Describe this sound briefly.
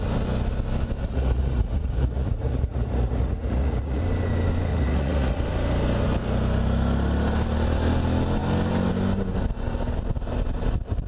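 Suzuki V-Strom motorcycle engine running under way on a winding road, mixed with rushing air noise.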